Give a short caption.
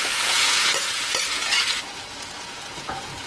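Chopped onion, tomato and capsicum mixture sizzling loudly as it goes into hot mustard oil in a frying pan, with a few sharp knocks against the pan.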